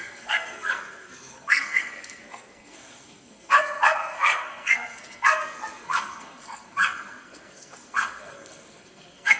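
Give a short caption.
A Border Collie barking in repeated volleys, several quick, high-pitched barks at a time with short pauses between.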